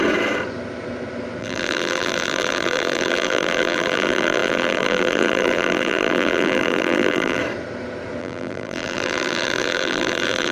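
A turning gouge cutting a spinning birch blank on a wood lathe: a steady, rough shearing hiss as shavings peel off. Twice the tool lifts off for about a second, leaving only the quieter lathe running.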